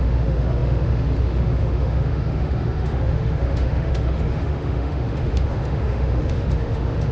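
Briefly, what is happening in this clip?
Cabin noise inside a moving transit bus: steady engine drone and road rumble, with a faint steady whine and a few small clicks and rattles.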